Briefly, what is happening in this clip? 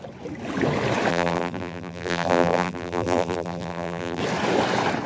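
Choppy sea waves washing in.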